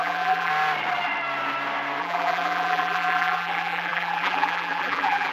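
Engine of a 2008-spec Ford Focus WRC rally car, a turbocharged four-cylinder, heard from inside the cockpit under hard acceleration at high revs. The pitch rises and falls, with brief breaks about one and four seconds in as the driver changes gear.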